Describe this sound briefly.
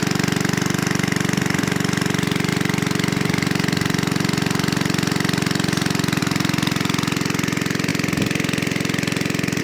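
Small diesel water pump engine running steadily with an even knocking chug, over the rush of water gushing from its discharge pipe.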